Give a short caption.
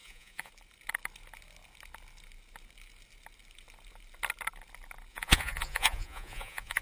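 Underwater sound picked up by the diver's camera. Faint scattered clicks.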